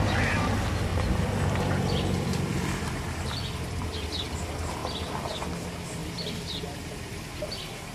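A low engine drone that slowly fades away over several seconds, with small birds chirping in short high notes throughout.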